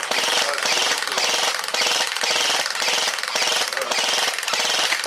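Airsoft gun firing on full auto in a long, rapid, even rattle of shots.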